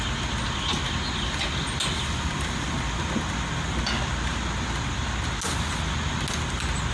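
Steady low outdoor rumble with scattered, irregular sharp clicks and knocks from the metal duct-jack lift and the boxed AC unit being handled, the loudest knock near the end.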